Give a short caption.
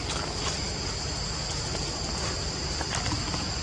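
Steady high-pitched insect drone, an unbroken whine on two high pitches, with a few faint clicks scattered through it.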